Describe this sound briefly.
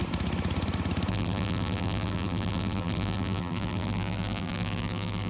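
Robin petrol engine driving an Iwata portable air compressor, running steadily.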